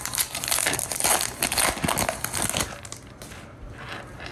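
Plastic wrapper of a 2021 Bowman Sapphire baseball card pack crinkling and tearing as it is ripped open. The dense crackling lasts about three seconds, then dies down to faint handling.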